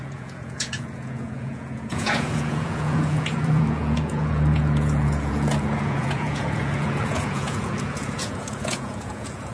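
A motor vehicle's engine running close by, its low hum swelling for a couple of seconds around the middle and then fading. A few sharp clicks stand out, the loudest a little under 2.5 seconds in.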